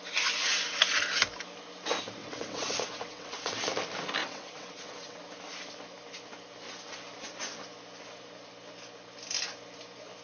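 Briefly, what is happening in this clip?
Hands handling power-supply parts and a plastic insulating sheet on a workbench.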